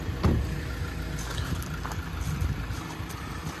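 Ford Transit Custom van's front door being shut, one sharp thud about half a second in, over a steady low background rumble.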